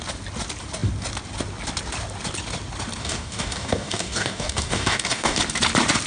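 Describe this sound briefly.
Hoofbeats of a ridden Connemara mare moving over wet, muddy arena footing.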